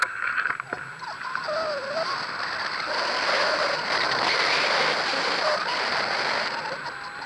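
Wind rushing over the camera microphone during a paraglider flight, swelling louder through the middle and easing off near the end, with a sharp click near the start.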